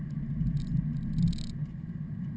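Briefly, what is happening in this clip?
Truck engine and road rumble: a steady low drone that swells and eases slowly, with a few faint ticks.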